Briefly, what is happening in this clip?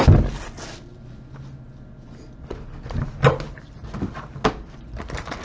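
A cardboard trading-card box being opened and its foil card packs crinkled and torn open by hand, with scattered clicks and taps of packs and cards handled on a table.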